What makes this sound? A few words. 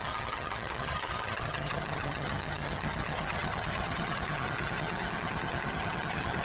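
toy motor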